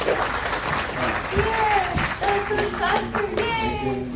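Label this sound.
hair dryer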